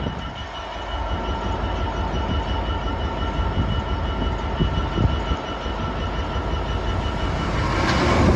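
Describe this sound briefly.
DB Cargo Class 66 diesel locomotive running as it passes slowly and close by.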